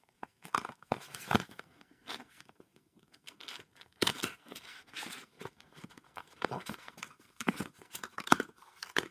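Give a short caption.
A small cardboard gift box being pulled out of its slot and opened by hand.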